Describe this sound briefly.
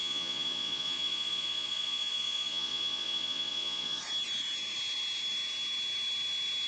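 Torch flame hissing steadily as it heats a copper refrigerant line joint for silver soldering, with a steady high whistle over it.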